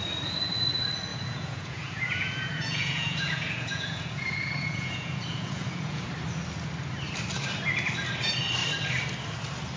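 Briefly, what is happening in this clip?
Outdoor ambience: scattered short, high-pitched chirps and squeaky animal calls over a steady low hum.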